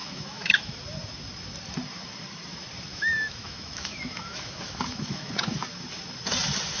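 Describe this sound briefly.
Outdoor forest ambience.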